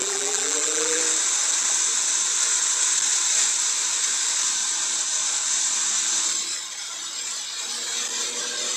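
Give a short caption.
Porsche 992 Carrera 4S's twin-turbo flat-six accelerating.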